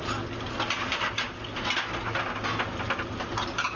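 Irregular clatter of kitchen work: a quick run of short knocks and clicks over a steady low hum.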